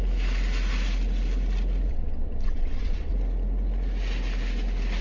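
Steady low rumble of a car running, heard inside its cabin, with paper napkins rustling near the start and again near the end.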